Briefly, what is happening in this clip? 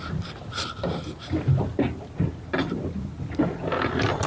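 Water slapping against a small boat's hull, with irregular knocks, clicks and scrapes as a landing net and a caught fish are hauled aboard.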